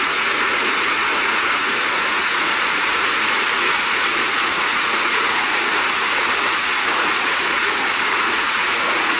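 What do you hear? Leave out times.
Steady faint hiss with no distinct events.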